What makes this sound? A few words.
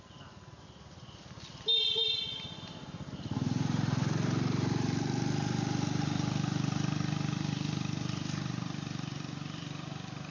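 vehicle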